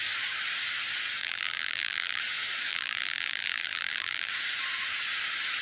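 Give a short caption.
Rain falling on a wet street, a steady even hiss.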